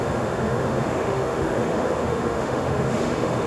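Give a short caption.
Steady, loud machine noise from a Bomar aluminium-profile saw station running, with no separate cutting strokes standing out.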